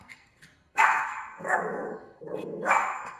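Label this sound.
dog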